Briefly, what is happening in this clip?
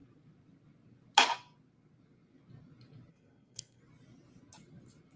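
Kitchen utensil handling: metal tongs and a skillet clack.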